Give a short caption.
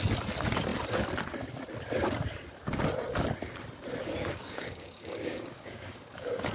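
Mountain bike being ridden over rough trail: the chain and frame rattle.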